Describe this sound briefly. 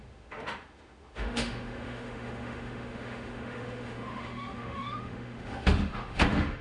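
Stacked washer-dryer being loaded and shut.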